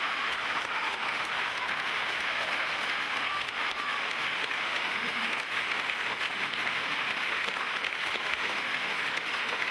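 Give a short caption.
Large theatre audience applauding steadily, a dense, even clapping that holds throughout.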